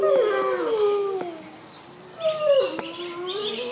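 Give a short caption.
A pack of wolves howling in chorus.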